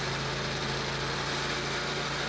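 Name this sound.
sawmill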